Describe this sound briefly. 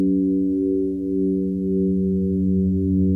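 Feedback drone from the Empress ZOIA Euroburo's Feedbacker patch, a reverb fed back into itself through a chain of bell filters, a ring modulator and other processing. Several low, steady sine-like tones sound together, some of them gently pulsing.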